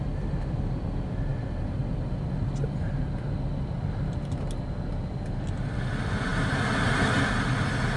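Car radio hissing with static as it is tuned through FM stations, from about five and a half seconds in, cutting out abruptly twice near the end; reception is poor. Under it runs the low steady hum of the idling car and its air-conditioning blower, with a few faint clicks of dash buttons in the first half.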